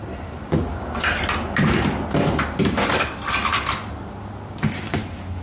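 Small spring clips being opened and snapped onto the canvas flaps of a chest rig's magazine pouches, clamping the glued Velcro. A quick run of light clicks and handling rustles, then a few more clicks about five seconds in.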